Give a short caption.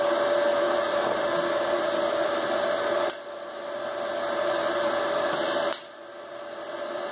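Electric arc welding on the metal tubing of a swingarm.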